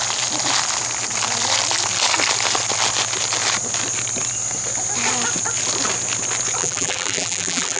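Flock of chickens feeding on scattered grain, with many small pecking taps and scuffles in the dirt, over a steady high-pitched insect drone.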